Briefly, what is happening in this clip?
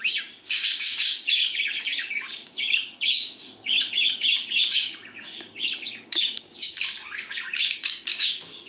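Male budgerigar chirping in a rapid, almost unbroken stream of calls.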